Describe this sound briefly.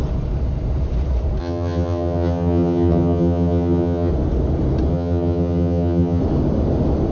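Cabin noise of a turboprop airliner rolling along the runway.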